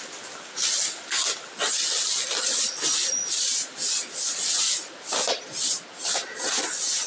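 A run of short, light rubbing strokes, about two or three a second, starting about half a second in.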